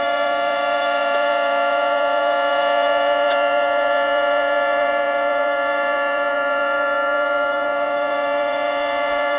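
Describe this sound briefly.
Federal Signal 3T22 three-tone storm warning siren sounding its steady alert signal at full speed for a monthly siren test: a loud, held chord of several pitches that does not rise or fall.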